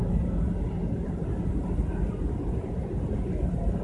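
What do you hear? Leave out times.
Steady low rumble aboard a cruise ship under way, heard from its open top deck, with wind buffeting the microphone.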